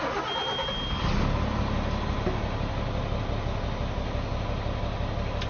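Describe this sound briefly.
Heavy truck's diesel engine started: four high warning beeps sound first.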